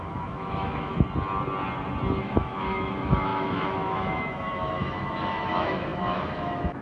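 Airliner passing overhead on its approach: steady engine noise with a whine of several tones, the highest drifting slowly lower as it goes by. A few short thumps sound on the microphone.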